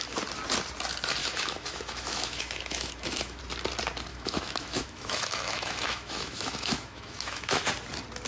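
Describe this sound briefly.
Stiff paper wrapping and strongly stuck packing tape being worked off a parcel by hand: irregular crinkling and tearing with sharp crackles, continuing without a break.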